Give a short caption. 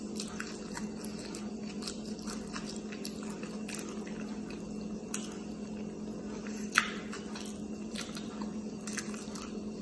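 Close-up chewing and biting of grilled flatbread.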